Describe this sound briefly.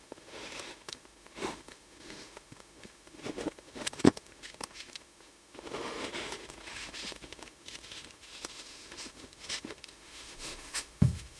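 Utility knife scraping and cutting through vinyl floor covering in short strokes, with crinkling and tearing as the cut piece is pulled away.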